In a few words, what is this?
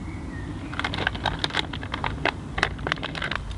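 crackling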